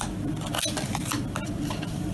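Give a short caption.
Masking tape being picked and peeled off a painted routed sign by hand: scattered small clicks, scratches and crinkles of the brittle tape coming away.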